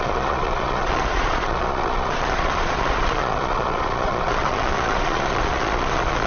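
Steady rush of wind and road noise from a pickup truck driving at speed, heard with the microphone held at the open window, over a low steady engine hum.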